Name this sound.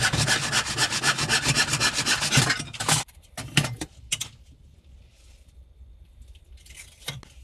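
hand saw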